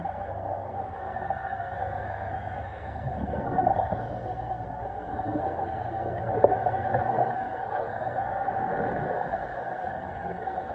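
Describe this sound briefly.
Muffled underwater ambience picked up by a sport camera inside its waterproof housing.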